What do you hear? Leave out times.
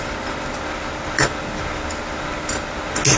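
Large steel tailor's scissors snipping through a thick sewn cotton seam: several faint, sharp snips at irregular intervals.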